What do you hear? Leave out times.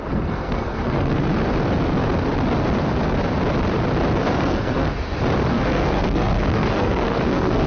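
Loud wind buffeting on a helmet camera's microphone while riding a sport motorcycle at speed, with the bike's running noise underneath.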